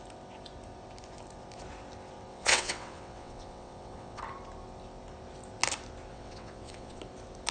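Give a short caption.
Baby monkey biting and chewing a green lotus seed pod.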